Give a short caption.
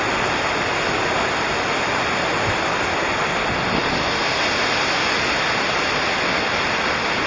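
Waterfall's steady rush of falling water, an even wash of noise.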